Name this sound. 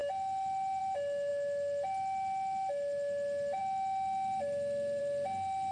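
crossing signal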